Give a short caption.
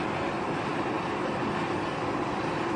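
Industrial exhaust blowers running steadily, pushing coffee-roaster smoke out through metal ductwork.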